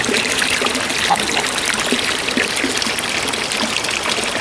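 Small stream's water trickling and splashing steadily.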